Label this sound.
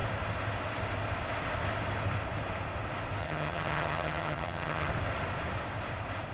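motorcycle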